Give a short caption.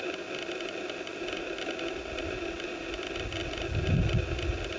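Wind buffeting the microphone in low, irregular gusts over a steady faint hiss.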